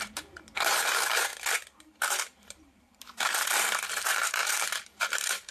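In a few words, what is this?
marbles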